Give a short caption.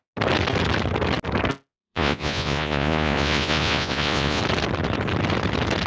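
A motorboat running at speed through chop, with wind buffeting the microphone.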